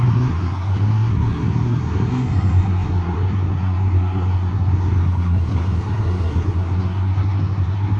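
Eight-wheeled armoured army vehicles driving along a street, their engines running with a steady low rumble.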